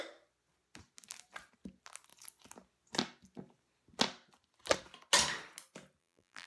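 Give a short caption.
Slime being kneaded and stretched by hand: irregular sticky squelches and sharp little pops as air pockets burst.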